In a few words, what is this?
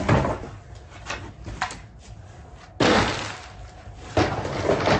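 branches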